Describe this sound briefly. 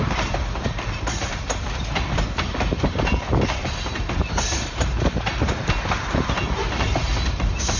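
Freight train's hopper cars rolling steadily past: a constant low rumble of steel wheels on rail.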